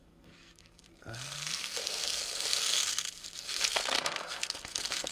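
Steel BBs poured from a container into the BB reservoir port of a Daisy Model 74 BB gun, a dense rattle of many small metal clicks that starts about one and a half seconds in and keeps going.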